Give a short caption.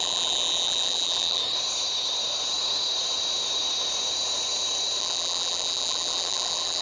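Harris Inferno brazing torch tip burning steadily: an even, hissing rush of flame with a steady high whistle held over it.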